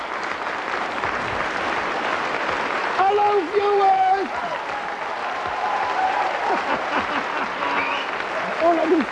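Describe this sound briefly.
Studio audience applauding steadily as the guests are introduced.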